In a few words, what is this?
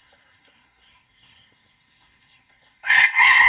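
rooster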